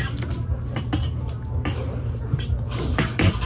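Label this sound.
cutlery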